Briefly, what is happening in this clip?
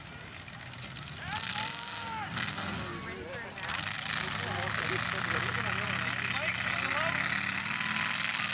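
Several demolition derby cars' engines running and revving hard together, broken by sudden crashes as the cars ram each other, with voices from the crowd over it all.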